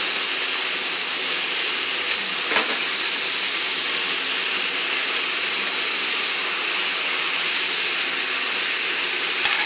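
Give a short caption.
Onions and capsicum sizzling in hot oil in a steel wok while a steel ladle stirs them, with a few sharp knocks of the ladle against the pan.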